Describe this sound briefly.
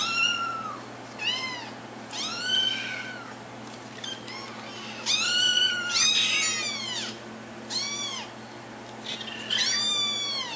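Several young kittens meowing over and over.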